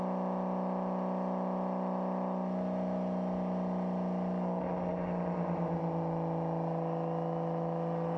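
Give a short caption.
Porsche GT4 RS exhaust heard close at the tailpipe while driving.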